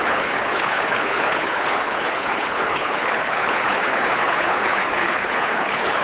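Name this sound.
applause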